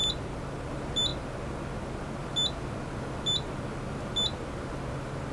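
Short high beeps from a Simplex 4100 fire alarm panel's keypad, five at uneven spacing, as its buttons are pressed to scroll through the list of troubles, over a faint steady low hum.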